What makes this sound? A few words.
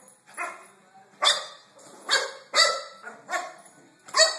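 dog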